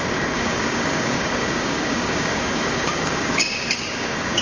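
Steady background noise of a badminton hall during a rally. About three and a half seconds in there is a short, sharp squeak of a player's shoe on the court floor, and a shorter squeak about a second later.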